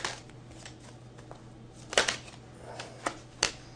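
Tarot cards being shuffled by hand: several short, sharp card clicks, the loudest about two seconds in.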